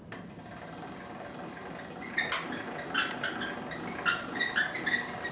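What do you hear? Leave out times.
Hand-cranked pasta machine being cranked to roll dough through the rollers at setting two.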